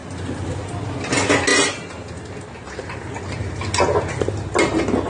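Steel cookware clanking on a gas stove as a pressure cooker is closed: two sharp metal knocks about a second in, then three more in the last second and a half, over a low steady hum.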